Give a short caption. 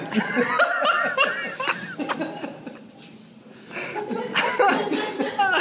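Audience laughing at a punchline, in two waves with a quieter lull between them.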